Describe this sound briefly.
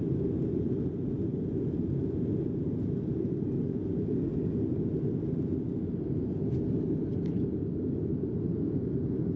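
Steady cabin noise of a Boeing jet airliner climbing after takeoff: the engines and rushing airflow heard from inside the cabin, a dense low rumble that holds an even level.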